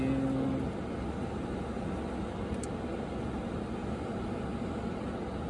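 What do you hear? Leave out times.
Steady noise inside a car cabin from the air conditioning blowing.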